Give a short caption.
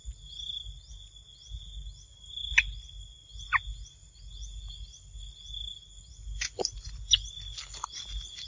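Outdoor forest ambience: a steady high-pitched buzz throughout.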